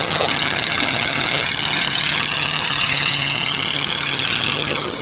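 Massey Ferguson 240 tractor's three-cylinder diesel engine running steadily under load, pulling a rotavator that churns through dry soil, heard close up.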